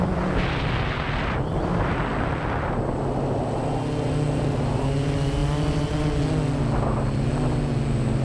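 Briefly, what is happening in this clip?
DJI Phantom quadcopter's motors and propellers whirring steadily, heard close up from the camera on the drone, the pitch wavering up and down as the rotors change speed.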